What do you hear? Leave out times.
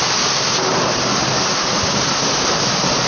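Water spraying from a hose onto a car being washed, a steady hiss and splash.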